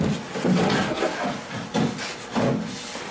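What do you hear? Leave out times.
Hand-sanding a new wood repair strip on a drawer side.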